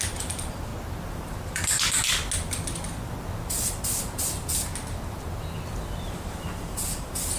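Aerosol can of Dupli-Color high-temperature ceramic caliper paint spraying in several short bursts, the loudest about two seconds in.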